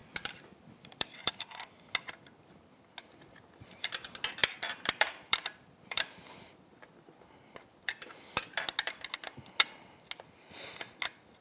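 Wrench clicking and clinking on the steel bolts that hold a Yamaha F225 outboard powerhead to its midsection as they are tightened by hand, in several bursts of quick metal clicks with short pauses between.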